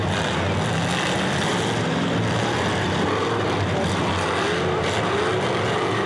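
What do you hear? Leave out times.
Several demolition derby cars' engines running and revving together in a loud, continuous din.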